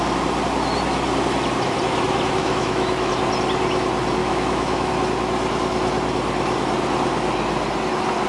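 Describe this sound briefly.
A farm vehicle's engine running steadily, heard from inside its cab as it drives slowly along a rough lane. It makes an even drone with a faint steady whine.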